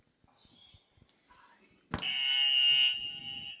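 Quiz buzzer sounding once: a steady tone that starts suddenly about two seconds in and holds for nearly two seconds, signalling a contestant buzzing in to answer.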